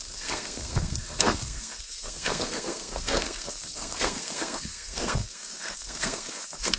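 Footsteps crunching on snow during a descent, an irregular stroke every half second to second, with wind buffeting the microphone.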